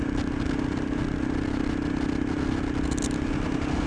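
Motorcycle engine running at a steady cruise, one held note, under heavy wind rumble on the microphone.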